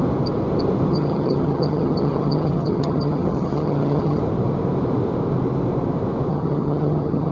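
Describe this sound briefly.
Steady road and tyre noise inside the cabin of a Renault Zoe electric car cruising at about 90 km/h, with no engine sound.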